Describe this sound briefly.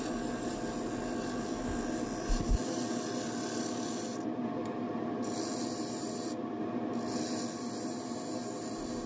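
Wood lathe running while a turning tool cuts the inside of a dry mesquite bowl: a steady scraping hiss of the tool on the spinning wood, with a faint steady hum underneath.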